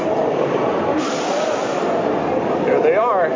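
Crowd chatter in a roller coaster loading station, with a short burst of pneumatic air hiss about a second in, typical of the ride's air brakes or restraints venting. A brief wavering high call follows near the end.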